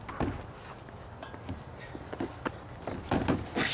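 Scattered footsteps, knocks and scuffs of people climbing and jumping on a playground climbing frame, with a louder cluster of thumps near the end as one jumps off toward the wood-chip ground.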